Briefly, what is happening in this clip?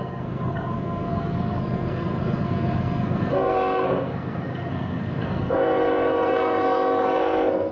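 Diesel locomotive air horn sounding three blasts (long, short, long) over the steady running of a train. The train keeps running and grows a little louder after the horn stops.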